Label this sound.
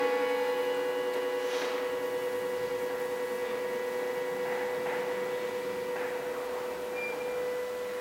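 accordion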